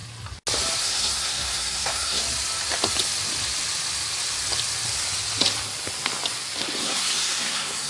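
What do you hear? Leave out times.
Small whole crabs sizzling in a hot wok with a spice paste, a metal spoon clinking and scraping against the wok as they are stirred. The sizzle is loud through most of it.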